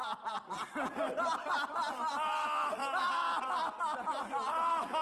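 Several young men laughing loudly together, with excited voices mixed in.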